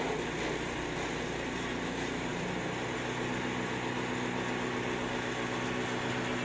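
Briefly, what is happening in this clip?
Small petrol engine running steadily at constant speed, belt-driving a feed chopper (chaff cutter).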